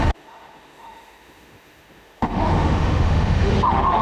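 Steady rushing outdoor noise of a rainy city street with traffic, cut off abruptly about a third of a second in. Near silence follows for about two seconds, then the street noise comes back just as suddenly with a click.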